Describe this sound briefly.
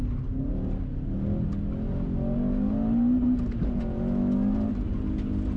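2003 Subaru Impreza WRX STI's turbocharged flat-four boxer engine heard from inside the cabin, revving up and down as the car is driven through corners.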